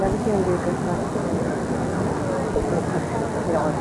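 A person speaks briefly at the start, then steady outdoor background noise with faint voices from spectators.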